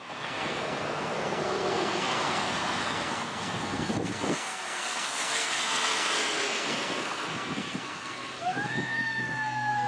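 Steady hiss of traffic on a wet road, then about three-quarters of the way through a fire engine's siren sweeps up sharply and holds, slowly drifting down in pitch as the 1996 Spartan/Rescue 1 engine approaches.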